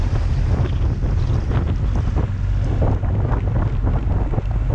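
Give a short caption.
Heavy wind noise on the microphone of a camera on a moving motorcycle: a steady low rumble with gusts through it.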